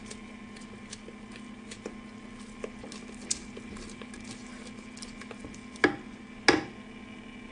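Small clicks and taps of things being handled in a kitchen, with two louder short knocks about five and a half and six and a half seconds in, over a steady electrical hum.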